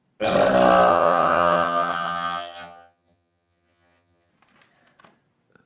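A man's single long, loud burp, starting about half a second in and lasting about two and a half seconds before trailing off.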